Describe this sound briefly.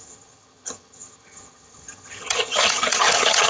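Hard microwaved cornstarch chunks rustling and clicking against each other in a bowl as a hand stirs through them.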